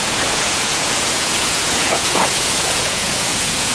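Steady, even rushing of a waterfall heard from a distance, with a faint short sound about halfway through.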